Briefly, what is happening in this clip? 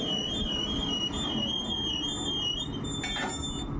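Engine of a truck-mounted borewell drilling rig running steadily and loud.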